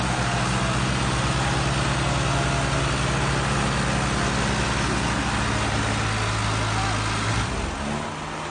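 Tractor diesel engine running hard with a steady note while it tries to drag its sand-laden trolley out of deep sand. About eight seconds in, the revs drop and the engine settles to a quieter, lower running note.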